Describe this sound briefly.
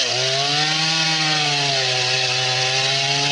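Stihl 070 two-stroke chainsaw cutting through mahogany logs. Between cuts the engine is revved up and down in quick blips. In two long cuts it holds a steady, lower pitch as the chain bites into the wood under load.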